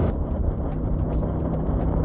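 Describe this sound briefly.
Boat's Mud Buddy surface-drive mud motor running hard at speed, heard close up, with a loud hiss of spray from the prop's rooster tail over a steady engine drone.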